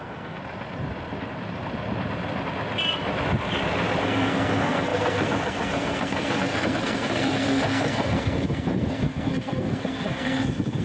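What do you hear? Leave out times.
Two coupled Siemens Desiro diesel multiple units (MÁV class 6342) passing: diesel engines drone and wheels run on the rails.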